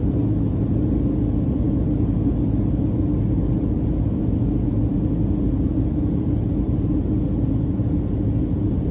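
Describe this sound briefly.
Cabin noise of a Boeing 737-400 in flight, heard over the wing: a loud, steady low rumble of airflow and its CFM56 jet engines, with a constant hum underneath.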